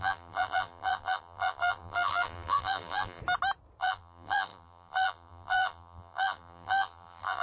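Nokta Makro Simplex metal detector beeping on a buried metal target: about two dozen short tones of the same pitch, some in quick pairs and some single and a little longer, as the coil is swept back and forth over the spot. It is a solid, repeatable signal.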